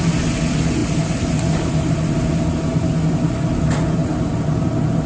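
Steady drone of a commercial kitchen's gas range burners and ventilation, with white wine simmering in a hot sauté pan; one light click about four seconds in.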